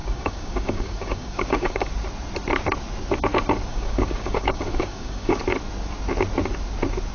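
A small garden bird pecking at seed on a feeder right beside the camera: irregular light taps and cracks, often in quick clusters of two or three.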